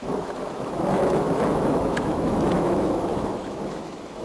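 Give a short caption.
Waterfall.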